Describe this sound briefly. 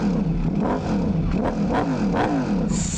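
Sportbike engines being revved in repeated throttle blips, each one's pitch rising and falling.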